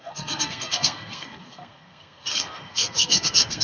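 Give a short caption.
Paintbrush scrubbing oil paint onto a canvas on an easel in quick back-and-forth strokes: a short run of rasping strokes.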